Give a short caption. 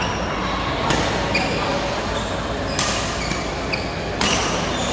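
Badminton play in a large, echoing hall: sharp smacks of rackets hitting the shuttlecock at irregular intervals, with short squeaks of court shoes on the floor.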